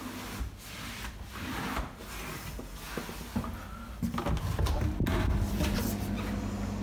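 Knocks and rubbing of a white panelled interior door being handled and opened, louder as it goes, with the loudest sharp knock about two thirds through. A low steady hum follows near the end.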